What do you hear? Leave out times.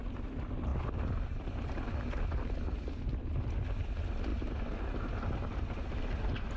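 Wind buffeting the camera microphone over a mountain bike riding fast down a dirt and rock trail: tyres rolling on the ground with frequent knocks and rattles from the bike over bumps.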